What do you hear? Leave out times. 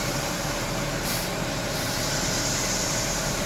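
Ready-mix concrete mixer truck's diesel engine running steadily.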